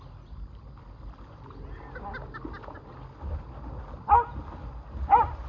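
Short, loud animal calls: a few faint ones, then three sharp calls in quick succession, over a low rumble.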